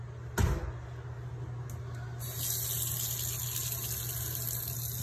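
A single knock about half a second in, then a bathroom sink faucet starts running about two and a half seconds in, a thin stream splashing steadily into the basin. The water pressure is kind of low.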